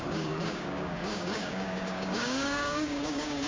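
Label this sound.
ATV engine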